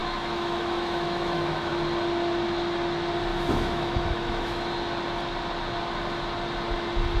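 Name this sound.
ventilation fan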